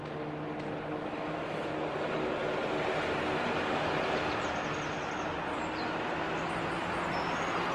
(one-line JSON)
{"title": "Queens University Belfast", "date": "2020-03-27 13:00:00", "description": "A Friday afternoon with no students circling around the campus, it has left a void in Queen’s quarter, such as being in the middle of an open dessert and seeing no signs of life for great distances.", "latitude": "54.58", "longitude": "-5.94", "altitude": "17", "timezone": "Europe/London"}